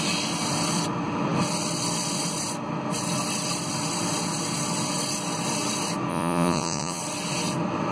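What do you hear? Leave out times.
Ash bowl spinning on a wood lathe while being hand-sanded with abrasive paper: a steady rubbing hiss over the lathe's running hum.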